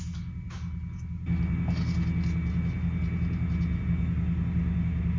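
A steady low hum that grows louder about a second in, when a faint high steady whine joins it. There is one sharp click shortly after the start.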